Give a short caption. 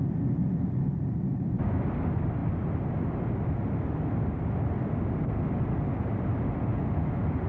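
Steady cabin noise of a jet airliner in flight.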